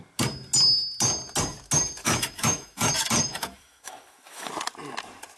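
Sharp metal-on-metal knocks on copper water pipe as a valve fitting is worked into place, ready for soldering: a quick run of about ten knocks over three seconds, some ringing briefly and high, then a few softer knocks near the end.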